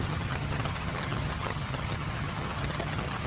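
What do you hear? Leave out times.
Steady heavy rain pattering on a hammock's tarp overhead and on the surrounding forest.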